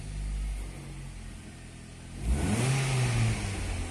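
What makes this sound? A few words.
car engine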